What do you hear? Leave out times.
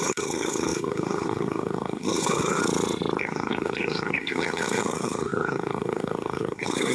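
Cat purring steadily and loudly, the purr rising and falling in a regular rhythm with its breaths. Short bird chirps and trills come in now and then above it.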